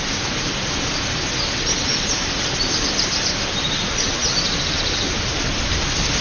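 Steady hiss of a trail camera's microphone, with faint high bird chirps between about one and a half and three and a half seconds in.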